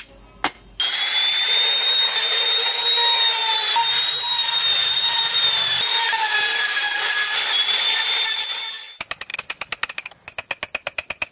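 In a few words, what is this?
angle grinder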